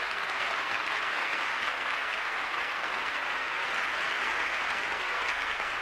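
Large audience applauding steadily: a dense, even clapping that runs on without a break.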